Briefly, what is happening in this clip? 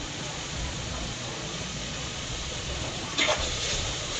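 Onion-and-herb masala sizzling in a pressure cooker, with a steady frying hiss.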